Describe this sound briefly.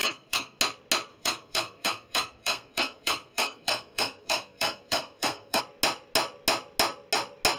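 Hammer blows on a long steel drift passed through a BSA B31 motorcycle's front wheel hub, driving out the wheel bearing.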